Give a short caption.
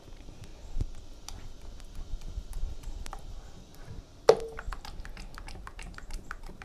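Thick ricotta batter being stirred and whisked by hand in a glass bowl: irregular clicks and taps of the utensil against the glass.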